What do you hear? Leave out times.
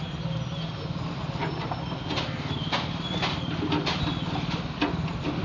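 Scattered light clicks and taps of a screwdriver being handled around a gas water heater's sheet-metal casing, over a steady low hum.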